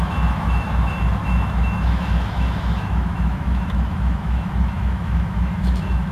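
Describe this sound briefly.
Diesel freight locomotive engines rumbling with a low, pulsing throb as a train approaches.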